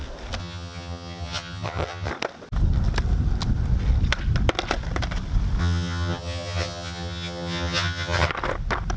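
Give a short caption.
Skateboard wheels rolling over rough asphalt in several separate runs, with sharp clacks and knocks of the board's tail and deck hitting the ground during kickflip attempts.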